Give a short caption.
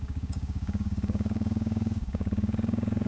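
CFMOTO ATV's electric winch running with the engine going, pulling cable in several runs broken by brief stops.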